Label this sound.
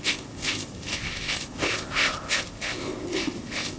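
safety razor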